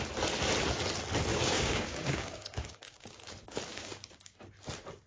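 Packaging crinkling and rustling as items are unwrapped and handled. It is dense for about the first three seconds, then drops to a few scattered crackles.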